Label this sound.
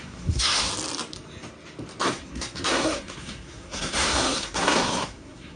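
packing tape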